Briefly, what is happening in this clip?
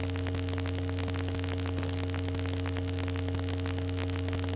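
Electromagnetic fields picked up by induction headphones and turned into sound: a steady low electrical hum with higher overtones under a dense, fast crackling static, with a thin high whistle on top.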